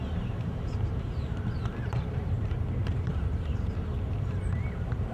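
A volleyball being struck by hand during a beach volleyball rally: a sharp slap a little over one and a half seconds in, the loudest, then two softer hits about a second and a half apart, over a faint steady outdoor background.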